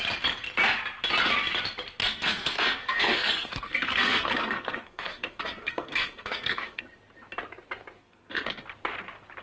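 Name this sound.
roof tiles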